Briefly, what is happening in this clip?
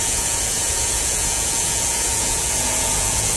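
CNC vertical machining centre milling a key-hole profile in a metal plate with an end mill under coolant: a steady, loud hissing machining noise with a faint steady whine.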